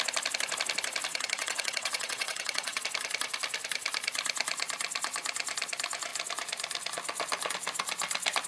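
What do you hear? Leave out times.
Small model steam engine running fast, a rapid, even clatter of beats.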